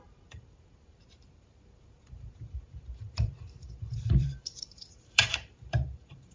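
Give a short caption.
Light clicks, taps and scrapes of small aluminum router-guide parts being handled, as the circle-guide pivot plate and pin are worked into a stiff fit on the guide.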